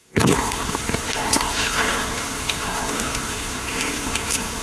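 Dead silence, then the recording cuts in with a sharp knock, followed by faint rustling and scattered small clicks from a handheld camera being handled inside a car.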